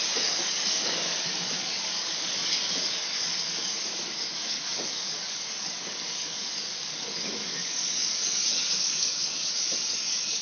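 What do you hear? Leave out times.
Santa Fe 3751, a 4-8-4 Northern steam locomotive, rolling slowly with a steady hiss of steam.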